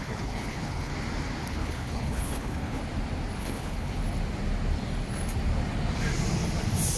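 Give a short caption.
City street traffic.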